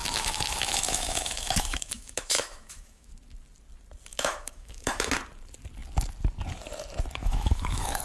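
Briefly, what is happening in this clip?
Close-miked ASMR eating: bites into and chewing of a cake shaped like a hairbrush, a run of irregular crunches and crackles mixed with wet, sticky mouth sounds from its cream filling.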